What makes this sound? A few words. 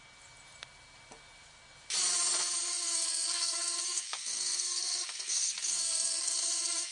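angle grinder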